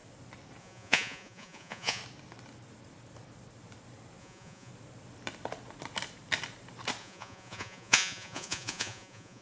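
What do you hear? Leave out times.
Clear plastic Blu-ray keepcase being handled and opened, with its hinged disc tray flipped: sharp plastic clicks and snaps.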